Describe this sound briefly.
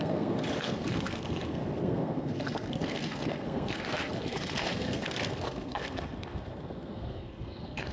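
Water splashing and sloshing as a hooked fish thrashes at the surface close to a wading angler, with irregular splashes over steady wind noise on the microphone.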